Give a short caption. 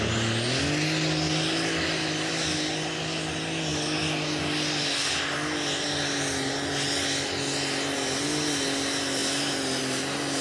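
Super Stock pulling tractor's methanol-burning turbocharged engine running flat out on a pull.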